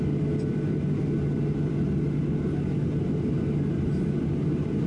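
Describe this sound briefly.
Cabin noise inside a Boeing 737-800 taxiing at low speed, its CFM56-7B turbofans at idle: a steady low drone with a constant low hum running through it.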